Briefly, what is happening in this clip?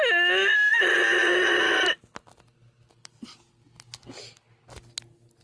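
A loud, strained wail from a person's voice.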